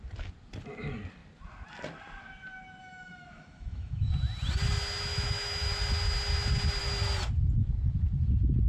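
Cordless drill spinning up with a rising whine, running at a steady pitch for about three seconds and stopping sharply, as it bores into the top of a wooden stair stringer. Low rumbling and clicks follow.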